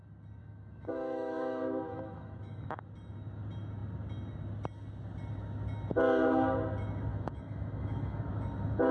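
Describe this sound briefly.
Diesel freight locomotive's air horn sounding three blasts: a long one, a short one.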